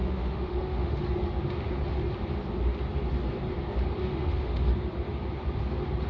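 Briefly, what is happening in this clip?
Steady roar of a glass furnace's gas burner and blower, with a low hum at a few fixed pitches.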